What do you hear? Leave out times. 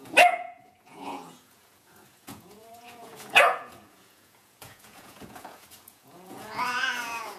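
Labrador puppy barking at a Siamese cat in sharp yaps, about seven of them spread out, while the cat growls low between the barks.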